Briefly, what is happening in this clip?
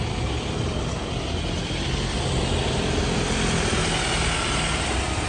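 Road traffic: a steady low rumble of a motor vehicle engine running close by, with the noise of passing traffic.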